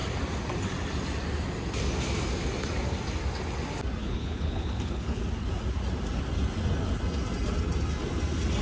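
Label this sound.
dog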